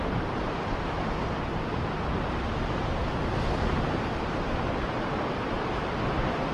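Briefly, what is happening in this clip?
Steady wind blowing on the microphone, with water washing against the shore.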